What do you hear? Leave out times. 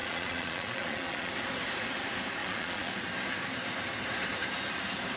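CSX freight train led by an SD60I diesel locomotive sounding its several-note horn in a series of blasts with short breaks.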